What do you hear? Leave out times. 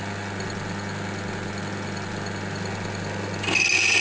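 Small metal lathe running with a steady motor hum.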